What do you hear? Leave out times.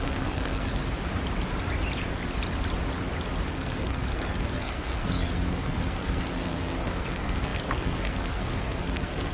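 Shallow rocky mountain stream flowing and splashing over stones in a steady, unbroken babble of water.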